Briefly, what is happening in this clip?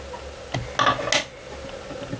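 Scattered sharp clicks and taps from fly-tying tools being handled at the vise.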